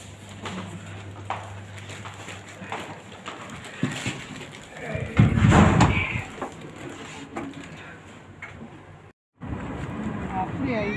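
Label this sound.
handling noise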